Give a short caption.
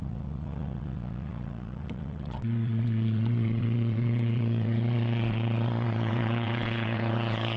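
Grob G109B motor glider's propeller engine running steadily at high power on its takeoff run and climb-out.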